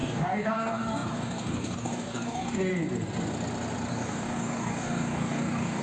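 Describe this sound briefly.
Diesel tractor engines running hard at full load in a tractor tug-of-war, a Sonalika pulling against a New Holland 5620, giving a steady deep drone.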